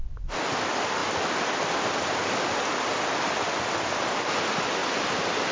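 A low rumble cuts off under half a second in, giving way to the steady rush of a mountain creek pouring over rocks, with a slight change in tone about two-thirds of the way through.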